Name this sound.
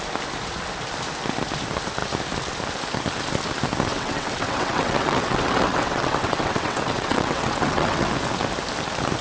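rain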